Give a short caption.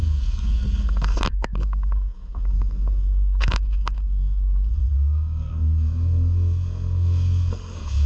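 Jet ski engine running under way over open water, with a deep rumble.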